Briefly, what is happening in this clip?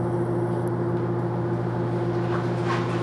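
A steady mechanical hum throughout.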